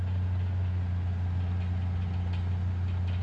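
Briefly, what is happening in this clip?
Diesel engine of heavy earth-moving equipment running steadily under work.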